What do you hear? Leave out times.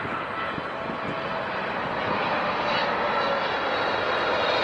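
Boeing 777's twin jet engines on landing.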